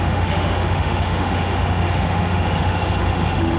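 Steady low rumble of idling vehicles in a covered bus terminal, with a faint steady whine above it.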